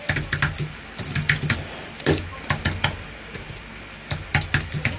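Typing on a computer keyboard: irregular runs of quick keystrokes, with a brief pause about two-thirds of the way through before typing resumes.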